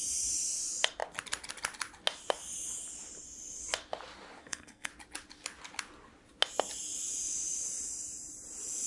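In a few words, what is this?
scissors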